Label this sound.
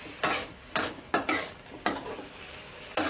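wok stir-frying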